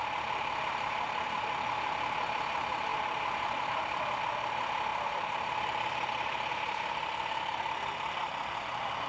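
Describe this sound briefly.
Fire apparatus engines running at a fire scene: a steady idle with a pulsing low hum.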